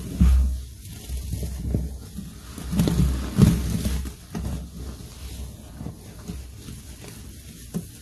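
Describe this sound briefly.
Kitchen sponges loaded with Comet cleansing powder and Ariel detergent paste being squeezed and pressed by gloved hands in a sudsy sink: irregular wet squishes with crackling foam.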